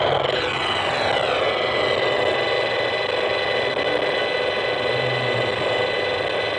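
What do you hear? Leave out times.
Audio output of an HF35C RF analyser held near a cell tower antenna: a loud, steady hiss with a thin high whistle, its tone colour sweeping slowly up and down, the sound of the strong cell-tower signal that has the meter pegged.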